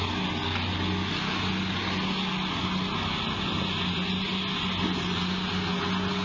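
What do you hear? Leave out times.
Large diesel engine of a mining haul truck running loud and steady, with a deep hum.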